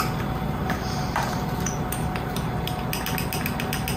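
Small plastic spice-jar cap being turned by hand, giving a quick run of small ratcheting clicks about three seconds in, after a couple of single light clicks.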